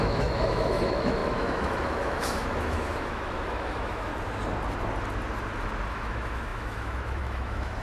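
Low, steady rumble of street traffic, with a brief hiss about two seconds in.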